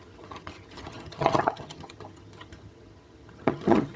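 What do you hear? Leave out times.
Pages of a photobook being flipped through by hand: a few separate papery rustles and sharp flicks.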